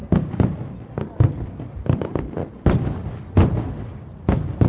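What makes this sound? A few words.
fireworks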